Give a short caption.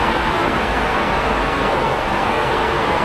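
Steady roar of airport noise, jet engines blending with distant traffic rumble.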